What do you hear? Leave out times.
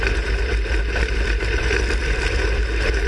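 360 sprint car's methanol-burning V8 engine running at a steady pitch, heard from inside the cockpit through an in-car camera, with a heavy low rumble.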